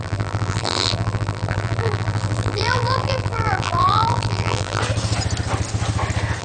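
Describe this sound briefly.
German Shepherds play-fighting, giving short high whines and yelps now and then over a steady low hum.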